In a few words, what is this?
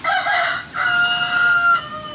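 rooster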